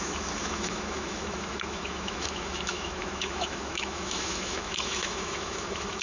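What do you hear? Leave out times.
Bees buzzing steadily around their exposed honeycomb, with scattered small clicks of chewing raw comb.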